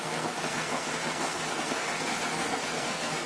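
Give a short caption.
Chevrolet Corvette C6R GT1's 7.0-litre V8 race engine running steadily at idle, loud.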